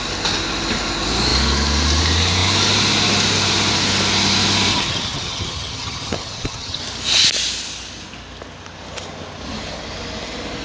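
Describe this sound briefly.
Iveco ACCO garbage truck's diesel engine running.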